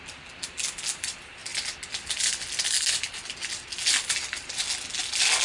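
Foil wrapper of a Panini Certified football card pack crinkling as it is handled and torn open, in irregular crackles that get louder, the loudest rip about five seconds in.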